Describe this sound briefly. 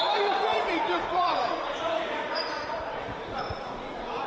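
A basketball being dribbled on a hardwood gym floor under the chatter of a standing crowd, echoing in a large hall.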